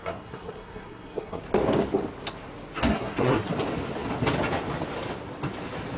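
A Nissan Pathfinder R50 crawling down a rocky trail, its skid plates dragging and scraping over rock and dirt, with irregular clunks and knocks from the underbody and a rattling body. The heaviest scrape comes about two and a half seconds in.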